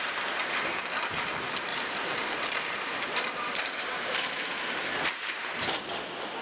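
Ice-rink din during youth ice hockey play: a dense, echoing rushing noise of skates on ice, with scattered sharp clacks of sticks and puck.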